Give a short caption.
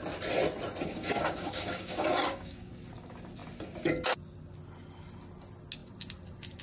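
Screwdriver and steel burner parts of a Coleman propane camp stove clicking and scraping against the stove's sheet-metal top as the burners are refitted.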